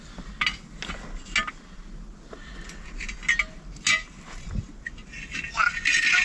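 Sharp knocks and clinks of hard objects, about six, irregularly spaced.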